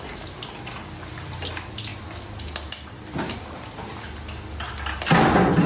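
Water running from a tap into a steel kitchen sink, a steady rush with small clinks. A short, louder burst of noise about five seconds in.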